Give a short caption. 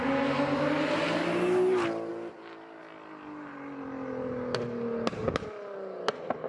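Nissan Skyline GT-R R33's RB26 twin-turbo straight-six accelerating hard through a Tomei titanium exhaust. The pitch climbs through each gear and drops at every shift.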